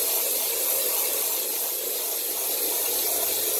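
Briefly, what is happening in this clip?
Water jetting from a garden hose nozzle onto a soapy rug, a steady spraying hiss.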